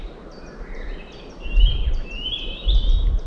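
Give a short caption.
Wild birds singing and calling in woodland: a mix of short chirps, trills and whistled notes.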